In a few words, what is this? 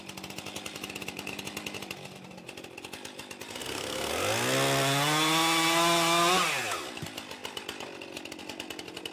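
chainsaw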